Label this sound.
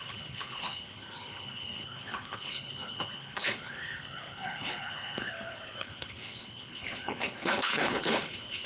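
impact driver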